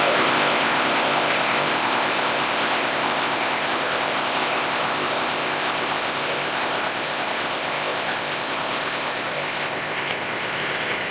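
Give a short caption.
Steady machine noise of paper-folding and delivery machines running.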